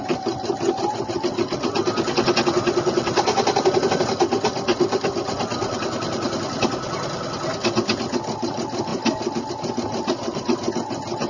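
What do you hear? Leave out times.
Computerized embroidery machine stitching a fill design through toilet paper in its hoop: a rapid, even run of needle strokes over the hum of its motor.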